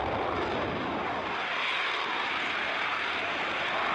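A single-engine F-35 Lightning II stealth fighter's jet engine during takeoff and climb-out, heard as a steady rushing noise.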